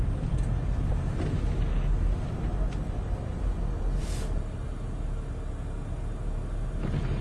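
Steady low rumble of a car driving on a wet, flooded road, heard from inside the cabin, with a brief burst of hiss about four seconds in.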